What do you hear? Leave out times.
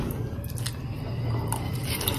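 Metal fork clinking and scraping against a ceramic plate in many short taps, mixed with close-up chewing of soft noodles.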